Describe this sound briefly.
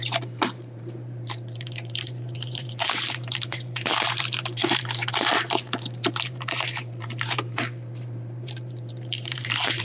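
Foil trading-card packs crinkling and tearing as they are opened by hand, in irregular bursts, over a steady low hum.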